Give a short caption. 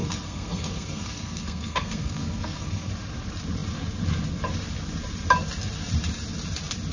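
Beaten eggs sizzling and frying in a wok over a gas flame as they are stirred and folded with wooden chopsticks and a wooden spatula. Scattered light clicks of the utensils against the pan.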